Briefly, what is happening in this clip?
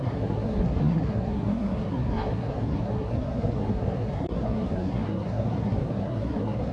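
Steady low rumble of lecture-room background noise.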